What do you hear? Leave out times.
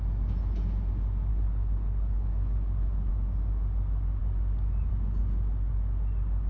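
Steady low rumble of railway station ambience, diesel trains running, with no single event standing out.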